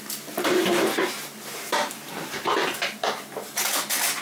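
Irregular clinks and knocks of metal kitchen items being handled, someone rummaging for a pair of scissors.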